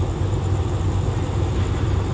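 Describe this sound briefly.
Low, steady rumble of diesel passenger trains at a station platform: a train standing with its engine running while another approaches slowly. A high, fast-pulsing trill sounds over the rumble.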